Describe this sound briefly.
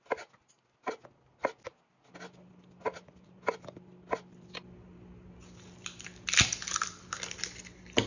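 A pot of water at a rolling boil on the stove.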